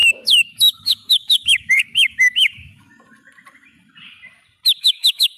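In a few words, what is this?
leafbird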